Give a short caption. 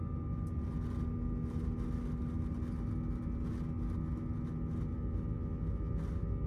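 Airbus A320-200 jet engines heard from the cabin over the wing, running with a steady whine over a low rumble as the aircraft rolls on the ground.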